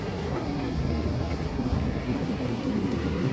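A steady low hum with a wash of noise: outdoor background ambience, mechanical in character.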